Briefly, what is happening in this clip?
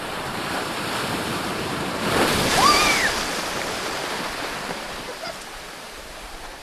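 Small surf waves washing in over rocks and sand at the shoreline and draining back, rising and falling in surges.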